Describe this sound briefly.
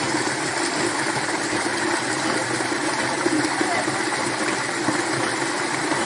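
Small stream cascading down over rocks into a shallow pool: a steady, even rush of falling water.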